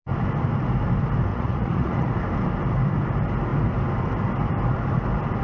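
Steady road and engine noise of a car cruising at highway speed, heard inside the cabin. It starts suddenly a moment in, and two short beeps sound near the end.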